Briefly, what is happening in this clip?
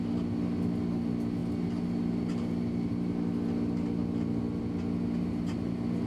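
Twin turbofan engines of a Boeing 767-300ER heard from inside the cabin during the climb just after lift-off, a loud steady drone with a faint high whine above it and occasional faint clicks.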